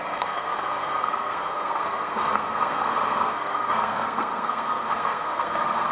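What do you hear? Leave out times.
Mini metal lathe running, its motor and gears giving a steady whine while a tool cuts a metal bar.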